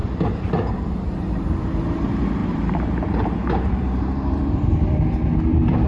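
City road traffic at an intersection: cars driving past, with a steady engine hum from about one and a half seconds in, and a few sharp taps.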